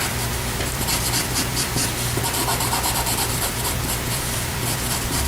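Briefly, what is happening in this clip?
Pencil scratching on paper in many short, quick strokes, sketching and putting in texture on a drawing.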